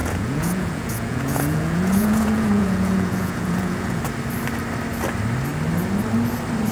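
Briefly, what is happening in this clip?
A motor vehicle engine accelerates over a steady low rumble.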